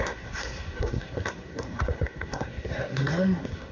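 Handling noise from a phone being moved and pressed against something: rubbing with a string of irregular knocks and clicks, the loudest knock about two seconds in.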